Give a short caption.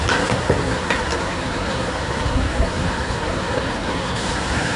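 Heavy tractor unit's diesel engine pulling a multi-axle low-loader carrying a railway carriage at walking pace, growing louder as it comes close and passes.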